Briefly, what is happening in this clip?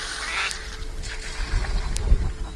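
Egyptian geese calling.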